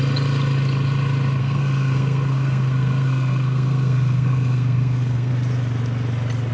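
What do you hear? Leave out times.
ATV engine idling.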